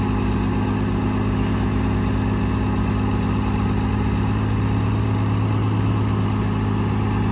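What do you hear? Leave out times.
Heavy construction machine's diesel engine running at a steady speed with a constant low note.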